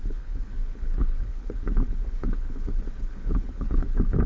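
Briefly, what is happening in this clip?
2014 Ford F-150 pickup driving on a sandy off-road track: a steady low rumble with irregular knocks and rattles, in clusters, as it runs over uneven ground.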